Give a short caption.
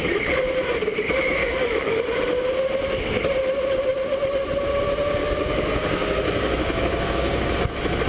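Electric go-kart motor whining under a steady rush of noise.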